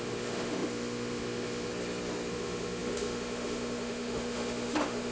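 A steady low electrical hum, with a faint click about three seconds in and one sharp tap of a kitchen knife on a cutting board about four and a half seconds in as ham is cut into cubes.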